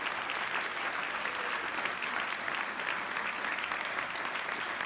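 A large audience applauding loudly and steadily, a dense wash of many hands clapping.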